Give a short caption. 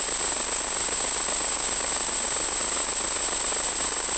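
Steady hiss with a constant high-pitched whistle, unchanging throughout: static on the audio channel of a 1.2 GHz analog FPV video link.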